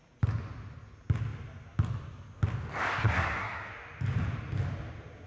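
A basketball being bounced on a hardwood gym floor: several separate bounces, roughly two-thirds of a second apart, each ringing on in the echo of the large hall.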